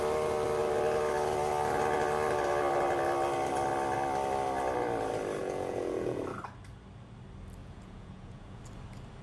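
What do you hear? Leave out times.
Chainsaw cutting through a palm trunk.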